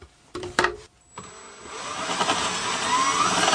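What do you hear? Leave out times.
Cordless drill with a hole saw cutting a vent hole through a wooden closet wall, throwing sawdust.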